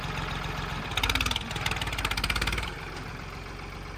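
Farmtrac 45 tractor's three-cylinder diesel engine running, revved up hard for about two seconds a second in, then dropping back to a lower, steady run.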